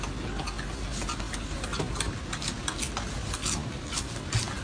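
Irregular crisp crackling and rustling of leafy greens as a golden snub-nosed monkey handles and chews them.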